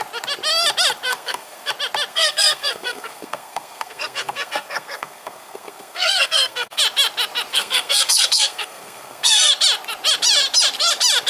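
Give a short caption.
Magellanic woodpeckers calling.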